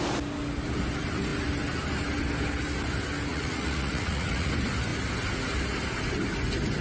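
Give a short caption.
Flash-flood torrent rushing through a street: a steady, loud rush of water.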